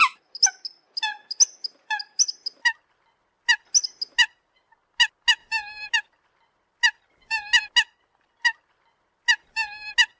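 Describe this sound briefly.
Eurasian coot calling: short, sharp notes repeated in ragged series, often in quick pairs and threes.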